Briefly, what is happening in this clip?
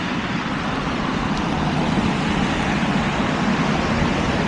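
Steady hiss of a wet city street.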